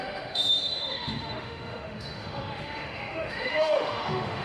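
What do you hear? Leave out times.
Basketball being dribbled and bounced on a gym's hardwood court, with indistinct voices of players and spectators echoing in the large hall.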